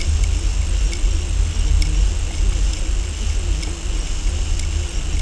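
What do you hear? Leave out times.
Muffled low rumble of water moving past an underwater fishing-line camera as it is pulled through the water, with faint scattered ticks and a thin steady high hiss.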